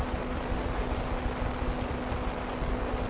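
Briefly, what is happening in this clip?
Microlight trike in level flight: the engine and propeller run at a steady drone with a constant hum, under a rush of wind noise on the microphone.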